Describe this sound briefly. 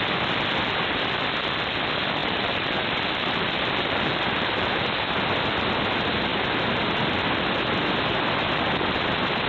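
Firecrackers going off in a loud, dense barrage, the bangs so rapid they merge into one continuous crackle.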